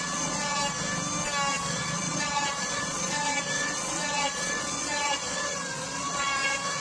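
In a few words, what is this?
electric planer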